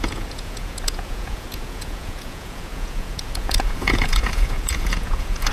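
Scattered small clicks and taps from fishing gear and the fish being handled against a kayak's hull. They get busier about three and a half seconds in, over a low steady rumble.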